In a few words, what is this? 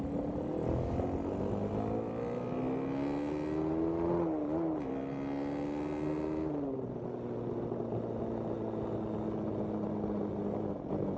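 motorcycle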